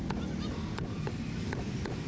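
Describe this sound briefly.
Steady low rumble of street traffic, with scattered light, sharp clicks over it.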